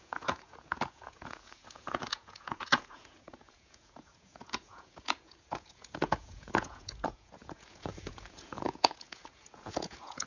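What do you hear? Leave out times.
Siberian husky gnawing a chew bone: irregular crunches and clicks of teeth on the bone.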